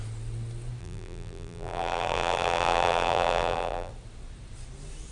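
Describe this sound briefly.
A man practising the flushing-breath exercise, breathing audibly through nose and mouth.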